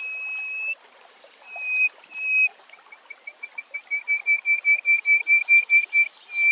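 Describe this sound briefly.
Hoopoe lark singing: a series of clear, piping whistled notes, evenly spaced and stepping up in pitch.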